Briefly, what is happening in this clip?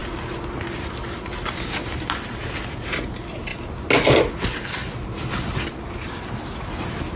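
Hands handling and unfolding fabric briefs on a wooden table: short bursts of cloth rustling.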